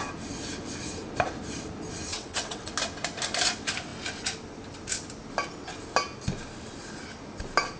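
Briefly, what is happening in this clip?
A pastry brush tapping and scraping against the inside of a metal nonstick cake tin as butter is brushed on: a run of light clicks and taps.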